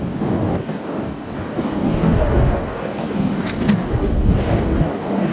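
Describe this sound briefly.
Wind buffeting the microphone with water splashing against a canoe, a steady rumbling rush.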